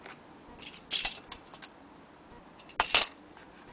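Handling noises from a vintage gramophone needle sharpener set in its card box: a few light clicks and two short, loud scrapes, one about a second in and one at about three seconds.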